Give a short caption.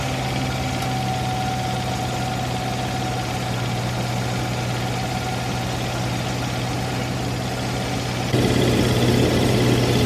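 Chief II truck-mounted carpet-cleaning unit running with a steady engine drone that climbs a little in pitch as it comes up to speed.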